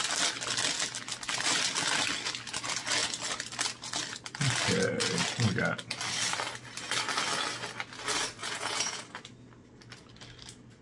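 A plastic LEGO parts bag crinkling as it is torn open and handled, then small plastic LEGO pieces spilling out and clattering onto a wooden tabletop.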